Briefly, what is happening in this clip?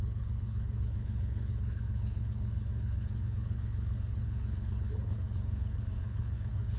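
A steady, low engine-like rumble from a running motor or machine.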